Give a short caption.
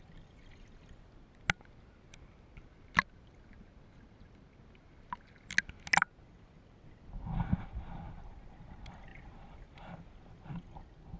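Water sloshing and gurgling around a camera moving at and just below the surface, muffled, with scattered sharp clicks and knocks and two louder stretches of churning water.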